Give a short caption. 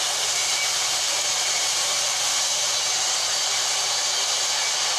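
Sawmill band saw ripping lengthwise through a large log: a loud, steady, even noise of the blade in the wood.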